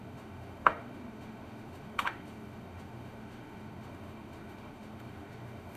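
A metal spoon clinking against a glass baking dish while sauce is spooned over food: one sharp clink about half a second in and a quick double clink just over one and a half seconds in, over a faint steady background noise.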